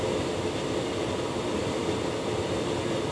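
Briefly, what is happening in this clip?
Hotpoint Ultima S-Line tumble dryer running, its drum turning with a steady motor and fan hum.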